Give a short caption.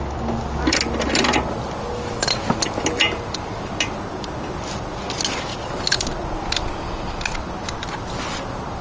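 Socket wrench ratcheting and metal tools clinking while the lawn mower's blade bolt is tightened: irregular clicks and clinks, some in quick runs.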